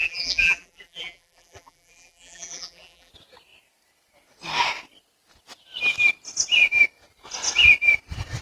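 Small birds chirping and calling in short, repeated pitched phrases, with a quiet gap in the middle and a brief rush of noise about four and a half seconds in.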